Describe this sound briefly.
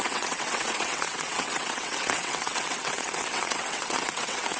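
Steady rain falling on puddled bare earth, a dense patter of individual drops over an even hiss.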